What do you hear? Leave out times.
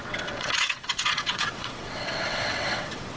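Plastic Lego pieces clicking under fingers as a hidden compartment panel on a Lego sand skiff model is opened.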